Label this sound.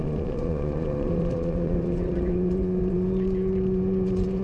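car engine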